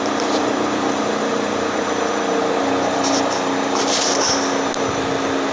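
Distant air ambulance helicopter approaching, heard as a steady drone with a low hum. A few short high chirps come near the middle, and one sharp click, the loudest sound, comes just before five seconds in.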